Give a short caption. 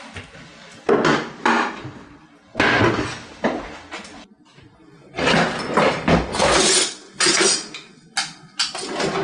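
Wooden kitchen cabinet doors being opened and shut, with things inside bumping and clattering, heard as an irregular string of knocks and bangs.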